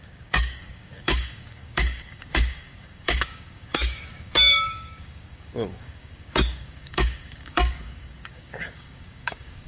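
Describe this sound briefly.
A Cold Steel Bushman knife chopping into a wooden branch laid across a stump.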